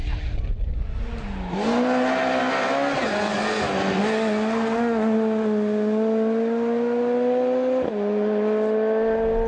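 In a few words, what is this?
rally car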